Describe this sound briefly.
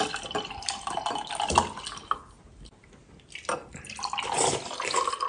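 Fruit iced tea poured from a glass carafe into a wine glass: a faint, uneven trickle and drip, a difficult pour.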